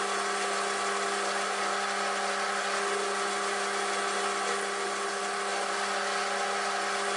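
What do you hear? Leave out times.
Metal lathe running steadily while a carbide-insert tool turns down the outside diameter of a steel bar: a steady hum and whine from the motor and gearing, with the cut in the steel.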